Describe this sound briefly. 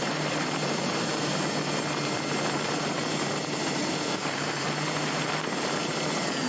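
Wind rushing over the RC glider's onboard phone microphone.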